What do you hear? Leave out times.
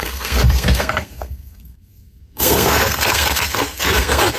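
Plastic toothpaste tubes crushed underfoot by a sneaker, in three long noisy bursts of crackling and squelching.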